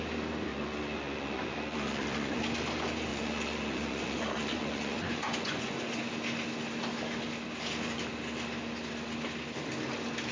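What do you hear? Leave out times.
Kitchen work sounds: a steady hum from kitchen equipment under scattered short knocks and clicks of utensils.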